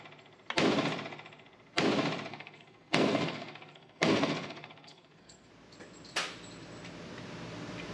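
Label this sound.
pistol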